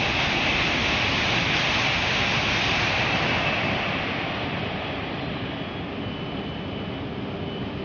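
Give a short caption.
E5-series Shinkansen running through the station at speed without stopping.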